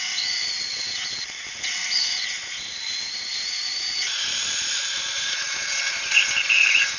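Benchtop band saw running and cutting a workpiece fed by hand: a steady, high-pitched whine that shifts to a higher pitch about halfway through.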